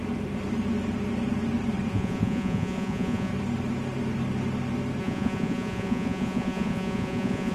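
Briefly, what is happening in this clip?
Narrowboat engine running steadily.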